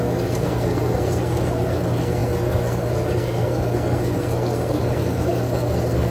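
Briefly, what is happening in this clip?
Aquarium water circulation running steadily: water trickling and pouring with a constant low hum from the pump.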